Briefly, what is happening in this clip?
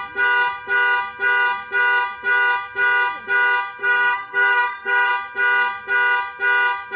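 Car alarm sounding through the vehicle's own horn.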